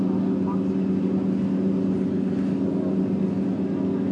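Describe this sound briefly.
Inside a 2009 Orion VII NG Hybrid transit bus under way: its diesel-electric hybrid drivetrain runs with a steady drone, along with road and cabin noise.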